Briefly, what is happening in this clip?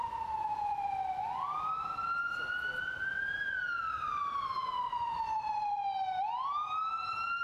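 Police car siren wailing.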